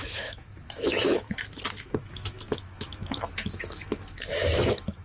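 Close-miked eating sounds: wet mouth smacks and chewing with small clicks, and three louder wet squelches about half a second, a second and a half, and four and a half seconds in.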